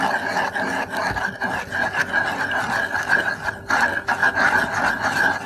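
Wooden spoon stirring and scraping a warm milk, butter and sugar mixture in a nonstick pan, with many short irregular scrapes over a steady hiss.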